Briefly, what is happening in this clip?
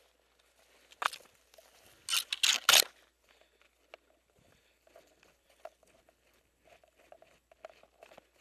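Dry brush and branches scraping and crunching against the player and camera as he pushes through dense scrub.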